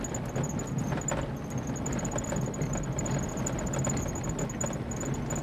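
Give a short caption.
Steady low rumble of a running vehicle, with a thin, high, rapidly pulsing chirp above it.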